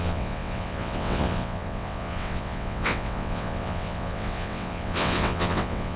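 Steady low hum of a stopped SEPTA regional rail train car, with a single sharp click about two and a half seconds in and a quick cluster of loud knocks a couple of seconds later.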